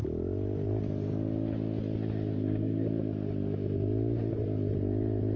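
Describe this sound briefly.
Small four-stroke single-cylinder pit bike engine running at low speed on a trail ride, its note rising and falling with the throttle.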